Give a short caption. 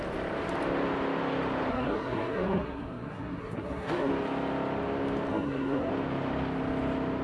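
Chainsaw running in a tree.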